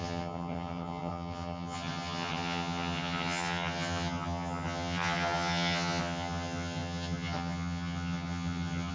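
The 6.6-litre V8 turbo-diesel engine of a 2009 Chevrolet Silverado 3500HD running steadily, with a louder rush of noise from about three to six seconds in.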